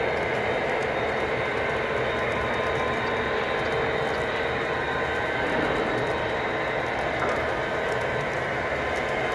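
Freight cars of a Lionel O-gauge model train rolling past on the track: a steady rolling rumble with faint scattered clicks.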